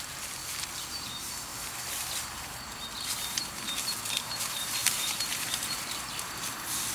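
Puppies moving about in a nylon play tunnel: scattered light rustles and scratches of paws and fabric, with a row of faint, short, high chirps in the background.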